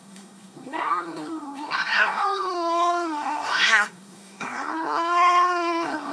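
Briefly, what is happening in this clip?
Siamese tabby cat yowling in protest while her nails are clipped: a dozen or so long, drawn-out calls that rise and fall in pitch, with short pauses between them. A few sharp clicks fall between the calls.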